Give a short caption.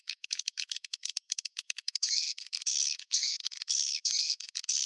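Swiftlet lure call for a swiftlet house: dense, high-pitched chirping and twittering of swiftlets, broken by runs of rapid clicks.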